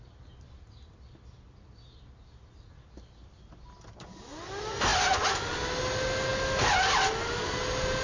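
Starter motor cranking a small-block Chevy V8 over, starting about four seconds in. Its whine rises as it spins up and is broken by three loud harsh bursts about two seconds apart.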